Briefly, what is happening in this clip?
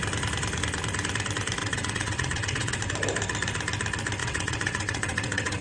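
Small hot-air model Stirling engine running fast: a steady, rapid mechanical clatter from its piston and flywheel.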